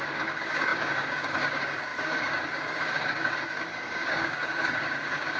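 Electric mixer-grinder with a steel jar running at a steady speed, grinding chilies: a loud, even motor whir.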